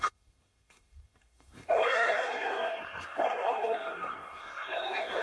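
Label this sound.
cat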